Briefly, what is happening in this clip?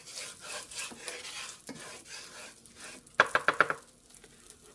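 Sliced onions frying in hot oil in a nonstick skillet, stirred with a wooden spatula that knocks and scrapes against the pan.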